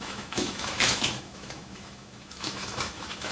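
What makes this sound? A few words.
paper box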